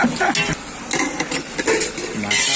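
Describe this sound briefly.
Long-handled metal ladle stirring chicken pieces in a large aluminium cooking pot, with irregular scrapes and clanks of metal on the pot's side.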